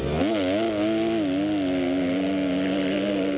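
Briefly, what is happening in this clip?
Motocross bike engine heard close up from the rider's helmet camera during a race, revving continuously up and down with throttle and gear changes.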